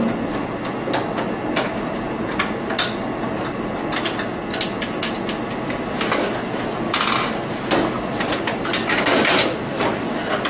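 Scattered sharp clicks and light clatter of a screwdriver and screws being worked out of the plastic back casing of an HP LaserJet 1320 laser printer. The clicks come thicker and louder about three-quarters of the way through.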